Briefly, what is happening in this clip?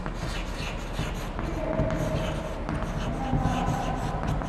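Chalk writing on a blackboard: scratchy strokes and frequent sharp taps as the chalk meets the board, over a steady low room hum.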